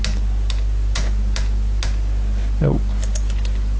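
Computer keyboard keys tapped in a few scattered, irregular clicks, with a quick cluster of light taps near the end, over a steady low hum.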